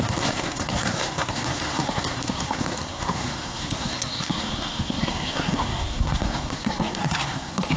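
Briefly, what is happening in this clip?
Hoofbeats of a ridden Holsteiner mare moving around a sand arena: a continuous run of dull, repeated hoof strikes on soft sand footing.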